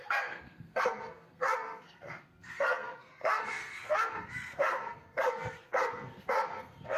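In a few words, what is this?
dog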